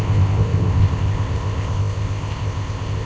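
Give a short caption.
Steady low hum of a vehicle engine idling, heard amid street background noise.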